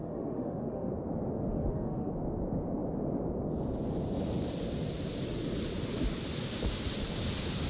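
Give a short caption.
Whitewater rapids rushing around and under a kayak: a steady low rumble of moving water.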